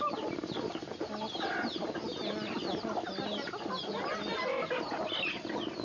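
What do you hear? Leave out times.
A flock of chickens and ducks feeding from basins of grain: continual hen clucking over many quick pecks and bill-snaps at the feed.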